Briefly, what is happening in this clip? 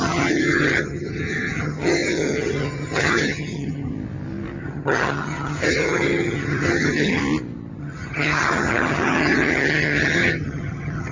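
Motocross dirt bikes racing, their engines revving up and easing off again and again, loud and close.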